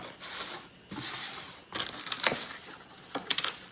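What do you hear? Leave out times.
Cardboard box blank being folded up by hand into a tray: the board creasing, scraping and rubbing as its walls and end flaps are bent up and tucked in, with irregular sharp clicks and taps against the tabletop.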